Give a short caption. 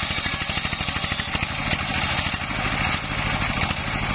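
Single-cylinder stationary diesel engine running steadily, belt-driving a homemade circular sawbench as its blade rips waru wood into rafters.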